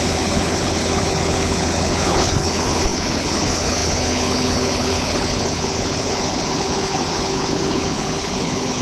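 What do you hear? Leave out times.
Twin-screw PVC pipe extrusion line running: a steady mechanical hum and whir from its motors and pumps.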